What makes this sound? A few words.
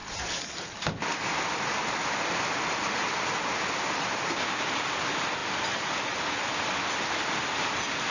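grilling meat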